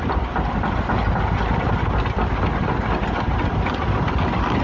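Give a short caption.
Diesel engine of a Case CX225SR zero-tail-swing excavator running steadily.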